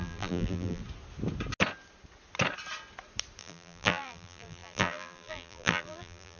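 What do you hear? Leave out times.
Large knives chopping into green coconuts: irregular sharp chops through the husk and shell, one after another.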